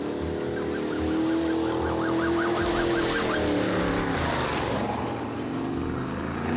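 Trophy truck race engine at high revs as the truck charges up and passes close by, its pitch climbing on the approach and dropping as it goes by. The sound cuts suddenly to the steady engine drone heard inside the truck's cockpit.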